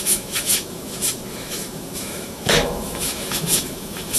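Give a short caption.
The foil wrapper of a Magic.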